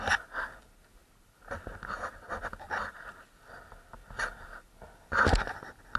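A rider breathing hard and rustling gear close to a helmet-mounted microphone while handling a fallen dirt bike, its engine off, with a sharp knock about five seconds in and a lighter one just after.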